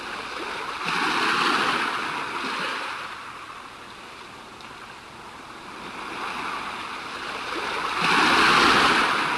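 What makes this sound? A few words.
waves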